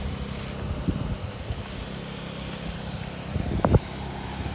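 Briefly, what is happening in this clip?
Electric air blower running steadily as it inflates an inflatable floating deck, a continuous fan hiss, with irregular low rumbling and a few knocks over it.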